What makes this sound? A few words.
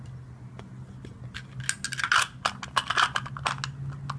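erasers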